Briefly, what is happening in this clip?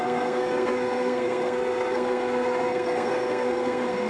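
Vitamix high-speed blender running steadily, blending soaked dates with soy milk until smooth.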